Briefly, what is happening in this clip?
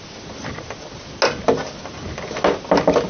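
Irregular metallic clicks and clinks of small bolts and spacer nuts being turned with a hex key against a thin sheet-aluminium box bolted to a bicycle frame.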